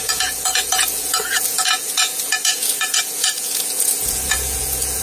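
Metal spoon scraping and tapping chopped vegetables off a plate into a bowl, with many quick irregular clicks that thin out about halfway through, over the steady sizzle of diced potatoes frying in oil.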